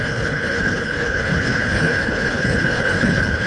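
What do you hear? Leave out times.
A motorcycle cruising at a steady road speed: engine and wind noise, with a steady high-pitched whine over it. Fainter lower engine tones shift in pitch a few times.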